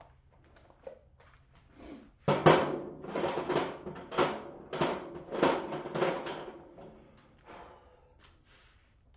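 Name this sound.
power drill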